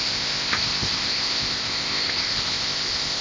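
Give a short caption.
Waterfall plunging onto rock and into a pool: a steady, even rush of water.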